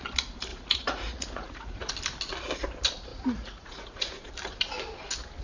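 Wooden chopsticks tapping and scraping in a ceramic rice bowl while eating, many short irregular clicks.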